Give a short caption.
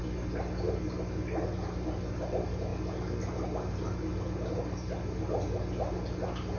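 Aquarium water bubbling and trickling: many small irregular blips over a steady low hum.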